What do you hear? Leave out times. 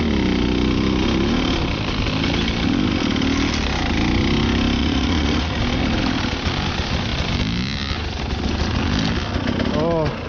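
Dirt bike engine on a KTM enduro motorcycle, revving up and down repeatedly while riding.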